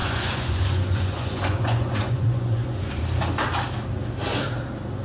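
Tissue paper and a paper gift bag rustling as the gift is unwrapped, with several short crackles of the paper around one and a half, three and a half and four and a half seconds in.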